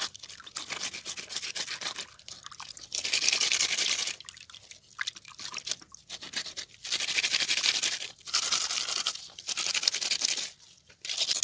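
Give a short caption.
Tilapia being scaled by hand on a rough stone slab: rasping scrapes of fish and blade against the stone.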